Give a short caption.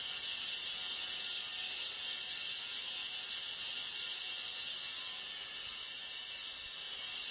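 Vertical band-knife foam cutting machine running steadily, its blade band slicing through a sheet of egg-crate profiled foam, with a continuous high hiss.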